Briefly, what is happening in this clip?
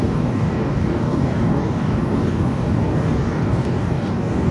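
Steady cabin noise of a Boeing 777-300 in cruise flight: an even, deep rumble of its Pratt & Whitney PW4098 engines and the air rushing past the fuselage.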